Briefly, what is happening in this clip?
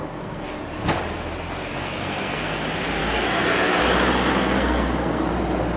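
A box truck passes close by on the road.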